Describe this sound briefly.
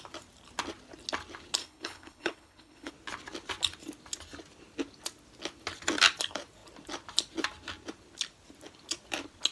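A person chewing sushi rolls close to the microphone, with many short wet mouth clicks throughout.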